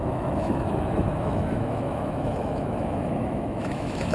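Steady wind rumble on the microphone over a small fishing boat sitting on the water, with a few faint ticks near the end.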